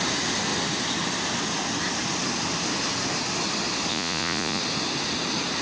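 Steady rush of a shallow creek running over rocks in small rapids.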